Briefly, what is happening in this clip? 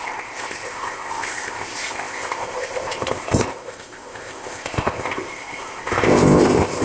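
Kitchen tap running onto a raw turkey in the sink, with water splashing as hands rinse the bird.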